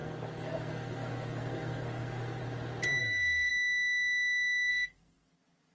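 Microwave oven running with a steady hum. About halfway through the hum stops and the oven gives one long, steady beep of about two seconds, the signal that its heating cycle has finished.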